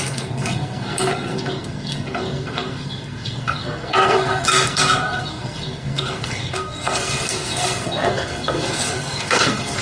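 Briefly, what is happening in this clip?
Light metallic clinks, rattles and a few sharper knocks as an aluminium profile bar and a Toyota Avanza power window regulator are handled and laid against each other. The clatter comes in bunches.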